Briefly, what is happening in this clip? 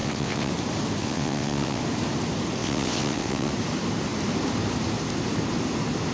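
Fast-flowing river water rushing steadily over rocks, with a few faint ticks.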